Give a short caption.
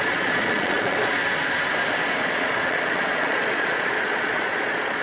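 Four Rolls-Royce Conway turbofans of a Handley Page Victor K2 running on the ground, heard inside the cockpit as a loud, steady rush with a faint whine.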